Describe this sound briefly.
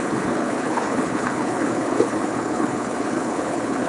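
Game-drive vehicle's engine running steadily: an even, unbroken noise with no separate knocks or calls.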